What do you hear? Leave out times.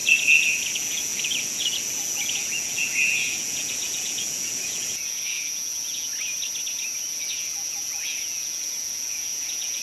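Steady high-pitched insect trill, like crickets, under many small bird chirps.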